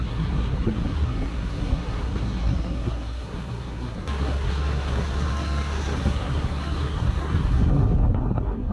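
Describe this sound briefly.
Car driving on the road.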